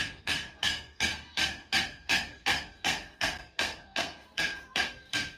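A hammer striking the metal of a hand pump in a steady run of about nineteen blows, close to three a second, each blow leaving a short metallic ring.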